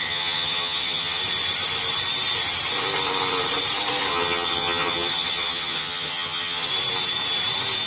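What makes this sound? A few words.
chainsaw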